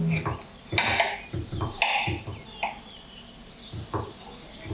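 Knife cutting through a frosted sheet cake, the blade pressing down and scraping against the baking tray in several short strokes about a second apart.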